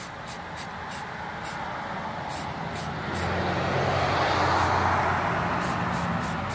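A motor vehicle passing on the road, its engine drone and tyre noise swelling to a peak about three and a half to four and a half seconds in and easing only slightly after. Short hisses of an aerosol spray-paint can come and go over it.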